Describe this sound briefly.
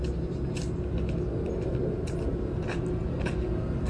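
A steady low rumble with a few faint scattered ticks.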